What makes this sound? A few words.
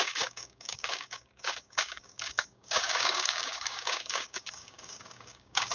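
chip bag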